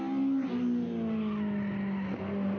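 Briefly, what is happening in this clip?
A drifting Toyota Corolla, its engine revving up and down in repeated rising and falling swoops, with tyres squealing and skidding.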